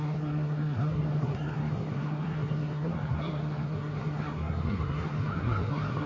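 Birds calling over and over, many short honking calls, some falling in pitch, becoming a longer held call near the end, over a steady low hum.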